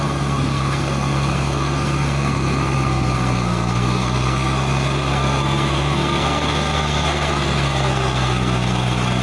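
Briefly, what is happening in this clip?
Kubota M6040SU tractor's diesel engine running steadily as the tractor drives through paddy mud.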